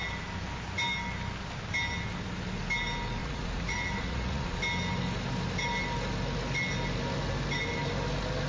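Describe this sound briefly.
GE 44-tonner diesel locomotive approaching and passing with its passenger train.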